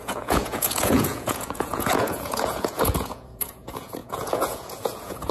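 A small paperboard box being opened and handled: irregular knocks, scrapes and rustles of the cardboard, with a few sharper clicks.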